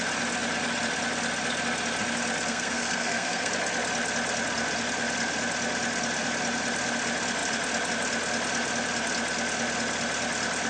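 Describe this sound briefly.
2017 Chevrolet Camaro SS's 6.2-litre V8 idling steadily, heard from beneath the car while it runs for the transmission fluid level check.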